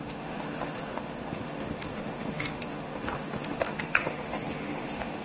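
A corgi faintly licking and chewing at food on a plate: soft, scattered wet clicks and taps, a few slightly louder about four seconds in.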